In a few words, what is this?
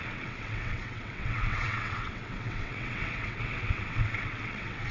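skis on snow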